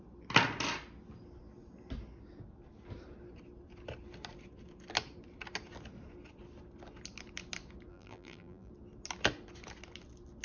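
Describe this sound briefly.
Irregular clicks and taps of hands and a plastic pry tool handling the opened Lenovo ThinkPad X240 laptop: plastic and metal parts clicking as the keyboard and internals are pressed and worked.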